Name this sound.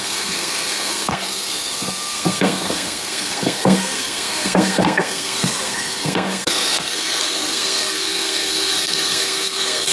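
angle grinder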